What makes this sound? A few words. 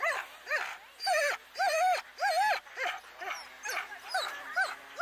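dog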